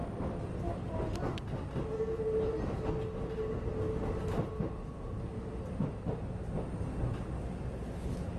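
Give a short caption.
Keikyu New 1000 series electric train heard from inside the passenger car while running.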